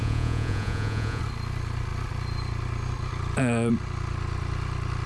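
Triumph Speed Triple 1200 RS's three-cylinder engine running steadily at low speed while the bike closes up on slowing traffic; its note drops a little about one and a half seconds in. A brief vocal sound comes about three and a half seconds in.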